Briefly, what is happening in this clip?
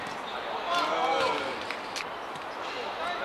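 Footballers shouting calls across the pitch.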